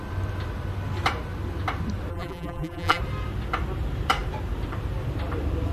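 Noblelift TFD80 manual hydraulic scissor lift table being pumped up by its foot pedal, giving a sharp metallic click about every second or so with the pump strokes, over a steady low hum.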